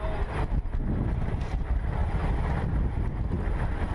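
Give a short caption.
Classic car's engine running as the car rolls slowly, picked up by a camera mounted on its hood, under a dense, steady low rumble.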